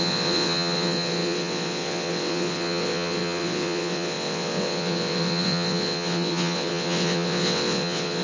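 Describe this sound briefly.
Bernina 6100 upright vacuum cleaner running steadily on carpet, its motor giving a high, steady whine over a lower hum as it is pushed back and forth, with the brush roll sweeping the pile.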